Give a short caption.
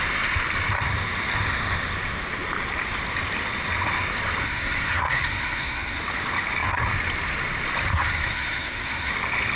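Steady wash of sea water and swell around a kayak.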